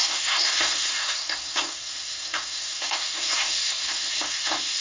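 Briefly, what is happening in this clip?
Chicken masala sizzling in a non-stick frying pan as a spatula stirs it, with scattered scrapes and clicks of the spatula against the pan.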